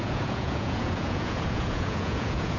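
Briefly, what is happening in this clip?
Waterfall cascading over rocks.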